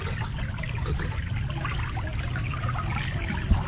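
Water trickling and dribbling steadily at the river's edge, with many small ticks and splashes. A steady high-pitched tone runs underneath.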